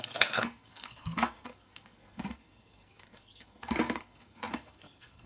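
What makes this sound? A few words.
ice in glass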